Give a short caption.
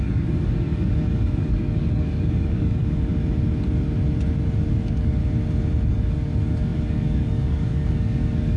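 A Boeing 737-700's CFM56-7B turbofan engines at high takeoff and climb thrust, heard from the cabin over the wing. A steady deep rumble carries a set of steady buzzsaw tones from the engine fan.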